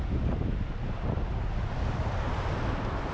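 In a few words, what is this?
ocean waves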